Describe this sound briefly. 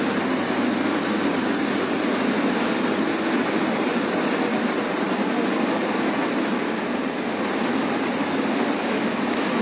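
Silk City Express passenger coach rolling slowly out of the station as the train departs: a steady running noise of wheels and carriage, heard from inside the coach at an open window.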